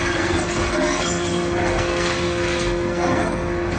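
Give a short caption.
Hydraulic scrap metal shear at work, with an excavator loading it: a steady machine hum runs throughout, and scrap steel clanks and crashes at irregular intervals as it is loaded and cut.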